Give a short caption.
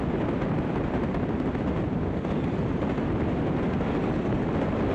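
Steady rush and rumble of wind on the microphone of a moving motorcycle, with the bike running under it at cruising speed.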